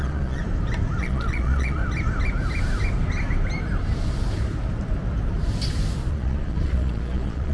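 Steady low outdoor rumble, like wind on the microphone and distant city traffic, with a bird calling over it: one rising-and-falling whistled note at the start, then a quick run of about eight short arched notes, roughly three a second, lasting about three seconds.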